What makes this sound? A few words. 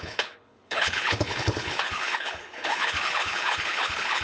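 ATV engine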